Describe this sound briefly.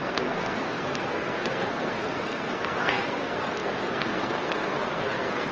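Creek water rushing steadily, with a few faint clicks scattered through it.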